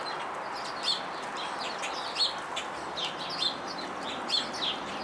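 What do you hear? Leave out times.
House sparrows chirping.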